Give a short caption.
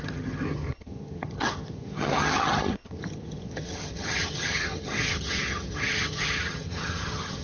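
Plastic candy bags and shredded paper filler crinkling and rustling in irregular bursts as gloved hands pack them into a cardboard box.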